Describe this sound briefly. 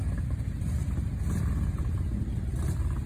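Many motorcycle engines running as a procession of bikes rides slowly past at low speed.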